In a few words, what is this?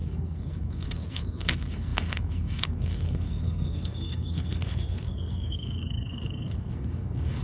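bird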